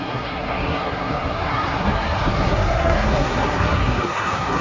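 Twin-engine jet airliner on final approach, its engines making a steady rumble that grows slightly louder as it nears, with a faint high whine coming in about halfway.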